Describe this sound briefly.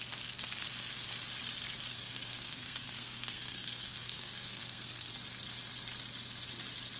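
Chicken breast frying in hot oil in a stainless skillet: a steady sizzling hiss with fine crackles, over a steady low hum.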